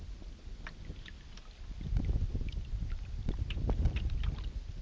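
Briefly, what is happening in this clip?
Kayak paddle strokes in shallow river water, with drips and small splashes off the paddle, over a low rumble of wind on the microphone.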